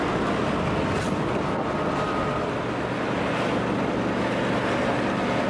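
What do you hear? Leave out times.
1969 Chevrolet Corvette's V8 running steadily while the car is driven, heard from inside the car with road and wind noise.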